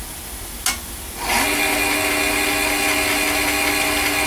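A click, then the National/Panasonic NV-D48 VHS VCR's tape mechanism starts up: its motor comes up to speed with a brief rising whine and then runs with a steady, even hum of several tones. This VCR's mechanism keeps stopping by itself after running for a while, which the owner finds strange.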